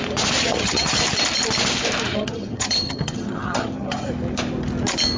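Integrally suppressed .22 LR semi-auto rifle (S&W M&P 15-22 with a one-piece billet-core integral silencer) firing high-velocity ammunition: a quick string of muffled reports in the first two seconds, then a few spaced shots. Several shots are followed by a brief ringing ping of steel targets being hit.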